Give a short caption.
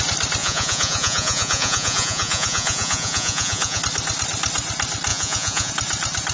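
Single-cylinder diesel engine of a two-wheel walking tractor running steadily under load, with a fast, even chugging as it drags its cage wheels through flooded paddy mud.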